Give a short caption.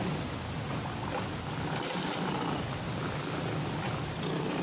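Domestic cat purring steadily, the purr swelling and fading with each breath.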